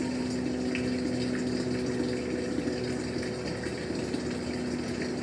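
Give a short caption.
A steady mechanical hum over an even rushing noise, with a few faint ticks.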